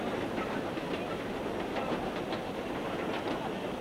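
Steady hiss of an old 1960s broadcast sound track, with a few faint clicks.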